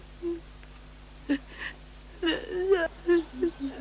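Short wordless bursts of a human voice, growing more frequent after about two and a half seconds, over a steady low hum in the old film soundtrack.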